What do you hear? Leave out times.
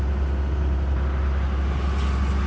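An empty oil tanker truck running at road speed, heard from inside the cab: a steady low engine drone with road noise.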